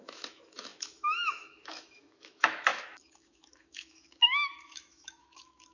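Spoon and fork clinking and scraping in a ceramic rice bowl as a baby macaque eats, with a louder scrape about three seconds in. Two short high squeaks come between the clinks, one just over a second in and one about four and a half seconds in, over a faint steady hum.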